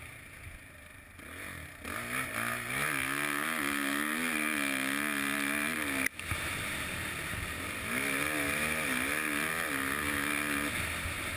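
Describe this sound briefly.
Suzuki 450 motocross bike's four-stroke single-cylinder engine revving up and down as it is ridden hard on a dirt track.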